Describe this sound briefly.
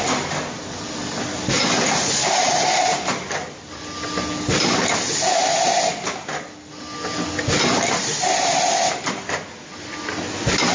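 Automatic tube filling and sealing machine running through its cycle.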